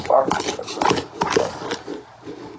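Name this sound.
spoon and bowl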